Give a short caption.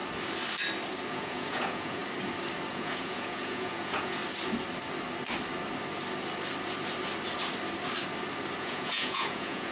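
Knife cutting raw fatty pork on a plastic cutting board.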